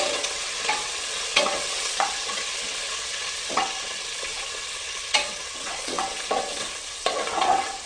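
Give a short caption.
Shallots and curry leaves sizzling in hot oil in an aluminium pressure cooker, with a steady hiss. A steel slotted spoon stirs them, clicking and scraping against the pot many times.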